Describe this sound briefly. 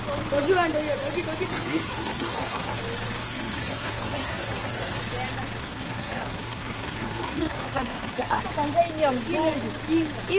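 People's voices talking in the background over a steady low hum.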